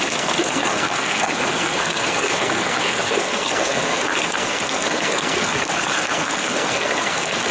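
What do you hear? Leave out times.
Creek water running steadily over rocks, an even, unbroken rushing.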